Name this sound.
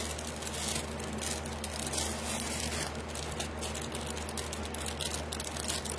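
plastic bag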